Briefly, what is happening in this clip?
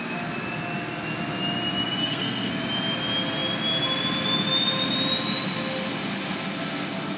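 F-4 Phantom's J79 turbojet spooling up during start.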